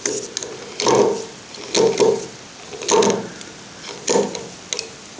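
Crawford Collets Trugrip collet chuck worked by its key in the side socket: irregular metallic clicks and knocks, about eight of them, as the key turns the internal thread at the back of the chuck.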